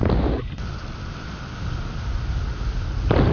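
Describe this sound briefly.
Wind buffeting the microphone of a camera carried in paraglider flight.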